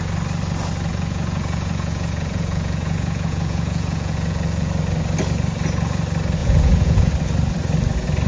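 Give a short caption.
A vehicle's engine running steadily.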